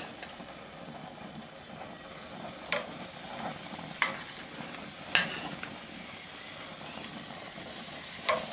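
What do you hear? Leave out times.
Bacon and pork sizzling on the hot grates of a Weber gas grill, a steady hiss.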